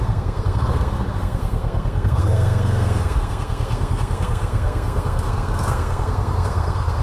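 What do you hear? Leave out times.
Motorcycle engine running while the bike is ridden: a steady low, rapid pulsing.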